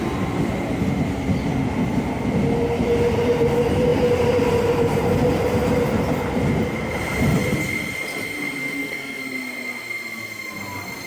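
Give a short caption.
Keio 8000 series train running.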